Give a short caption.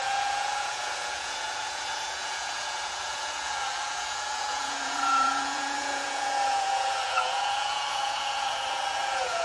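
Small cordless polisher running steadily on a plastic headlight lens, a high motor whine whose pitch dips briefly now and then as the pad is pressed into the lens. This is a final polishing pass of a headlight restoration.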